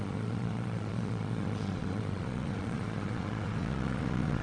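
A steady low machine hum that holds at an even pitch and level throughout.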